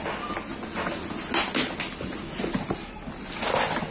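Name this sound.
cardboard box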